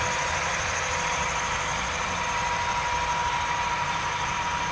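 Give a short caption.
HO scale model train running on the layout's track, its DCC sound decoder playing diesel locomotive engine sounds through the model's small onboard speaker over the rumble of the wheels.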